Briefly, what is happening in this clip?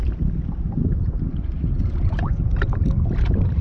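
Wind buffeting the microphone in a steady low rumble over a kayak on choppy water, with scattered small clicks and splashes through it.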